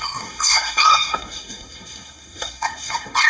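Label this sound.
puppy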